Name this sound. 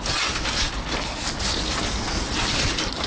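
metal sign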